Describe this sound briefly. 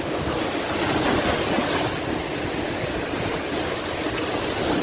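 Red Sea waves breaking and washing over a rock revetment, with strong wind buffeting the microphone.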